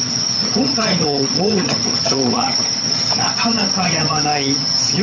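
A steady high-pitched whine with a low hum underneath, unbroken throughout. From about half a second in, a faint voice makes several short rising-and-falling sounds.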